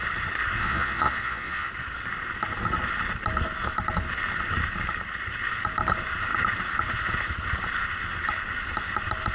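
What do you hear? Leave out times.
A vehicle driving over a snow-covered track, heard from a camera mounted on it: a steady motor whine over a low rumble.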